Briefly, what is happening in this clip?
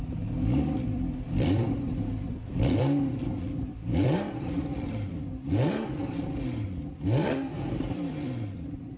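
Porsche 911 Carrera 4S (991) 3.8-litre flat-six being revved while parked, heard from behind the exhaust tips.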